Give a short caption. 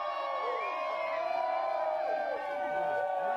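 A crowd cheering, with many voices shouting and calling out at once.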